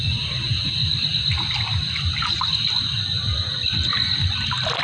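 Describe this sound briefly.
Water splashing and dripping as a wet nylon cast net is hauled up out of a river, in irregular splashes.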